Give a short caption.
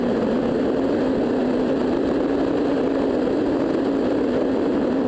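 Steady rush of airflow over a hang glider in flight, loud on the glider-mounted camera's microphone, with a low hum that wavers slowly in pitch.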